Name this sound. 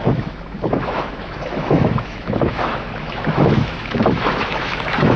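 water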